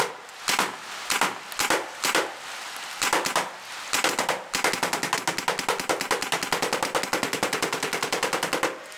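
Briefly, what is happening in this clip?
Empire Axe paintball marker firing on ramping: quick strings of sharp pops.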